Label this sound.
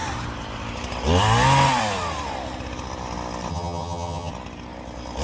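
chainsaw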